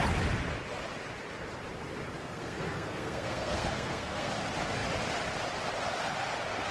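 Steady rushing of river water with wind rush, as if skimming low over it; a brief loud whoosh swells just after the start, and the roar cuts off abruptly near the end.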